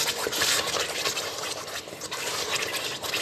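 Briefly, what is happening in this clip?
Pot of thick tomato-and-pepper stew simmering on the stove: a steady bubbling hiss.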